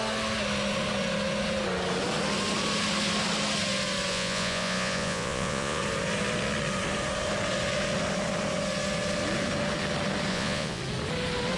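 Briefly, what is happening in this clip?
FPV racing quadcopter's Cobra 2205 2500kv motors and propellers whining steadily, heard close from the onboard GoPro.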